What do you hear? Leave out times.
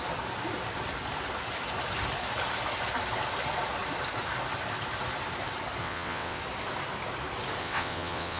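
Steady rush of a shallow spring-fed stream flowing over stones.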